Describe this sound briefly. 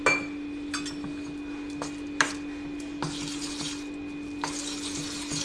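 Steel spoon stirring thick semolina batter in a steel bowl: soft scraping and squelching.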